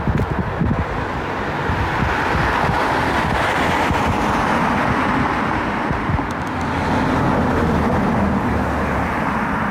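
A car passing on the road, its tyre noise swelling to a peak about three and a half seconds in and fading, with a second, fainter vehicle passing about two-thirds of the way through. Wind buffets the microphone with a low, uneven rumble.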